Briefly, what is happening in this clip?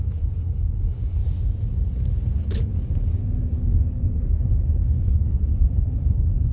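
Low, steady road rumble of a car heard from inside the cabin while driving.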